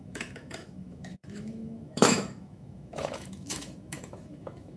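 Metal clicks and clinks of circlip pliers seating a piston-pin snap ring into a scooter piston, a handful of separate clicks with the loudest a little over two seconds in.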